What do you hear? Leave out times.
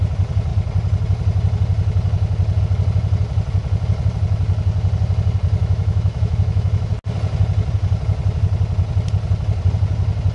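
Can-Am motorcycle's engine idling steadily: a low, fast, even throb.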